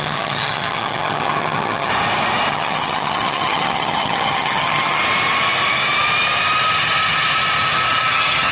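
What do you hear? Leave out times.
Airbus A320's IAE V2500-A1 turbofan engines winding up to takeoff power.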